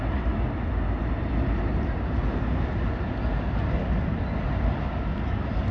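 Subway train rumbling steadily as it crosses the lower deck of a double-deck steel bridge over the river.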